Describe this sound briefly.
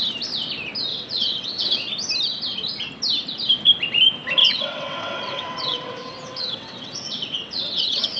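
Kecial kuning (Lombok yellow white-eye) giving rapid runs of sharp, downward-sliding 'ciak' chirps.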